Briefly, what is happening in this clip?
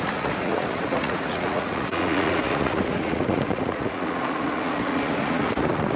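A motor vehicle driving along a road: a steady engine hum that wavers slightly in pitch, over a constant rush of road noise.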